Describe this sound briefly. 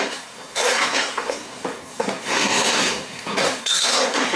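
Hard objects clattering and rustling as someone rummages for a radio controller.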